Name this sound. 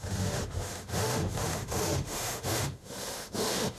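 handsaw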